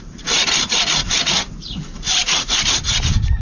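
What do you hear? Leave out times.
Hand saw cutting a dry branch.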